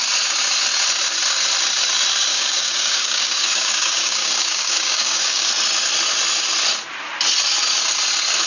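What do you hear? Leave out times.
Cordless angle grinder converted into a small chainsaw, its chain cutting through a log with a steady whir.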